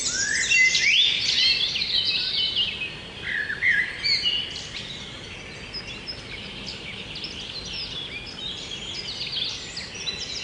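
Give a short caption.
Woodland birdsong: several birds singing at once with short phrases, trills and chirps over a faint steady hiss.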